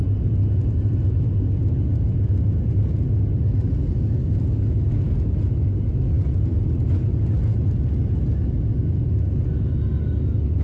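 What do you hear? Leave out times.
Steady low rumble in the cabin of a jet airliner rolling on the runway, its wing-mounted turbofan engines running.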